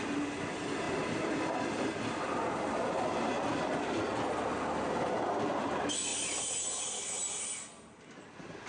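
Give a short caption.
Stainless-steel passenger carriages rolling past at speed: a steady rumble of wheels on rail with a few sharp clicks over rail joints.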